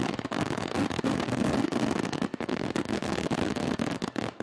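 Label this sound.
fireworks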